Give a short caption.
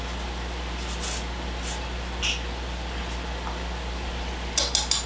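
Steady low hum in a kitchen, with a few short rustles and light clicks as wooden chopsticks stir in a stainless pot.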